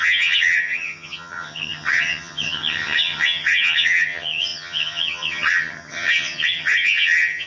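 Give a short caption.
Several caged songbirds singing and chirping at once, in busy overlapping phrases and calls that come in bursts with short pauses between them.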